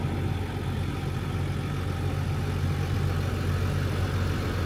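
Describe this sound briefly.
Flatbed tow truck's engine idling steadily with a low, even hum.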